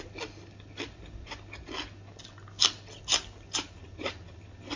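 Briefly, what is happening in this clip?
A man chewing crunchy food close to the microphone, starting with a bite of raw green onion stalks.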